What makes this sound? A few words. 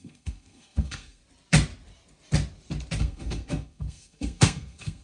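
basketball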